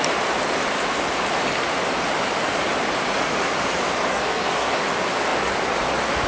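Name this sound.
rain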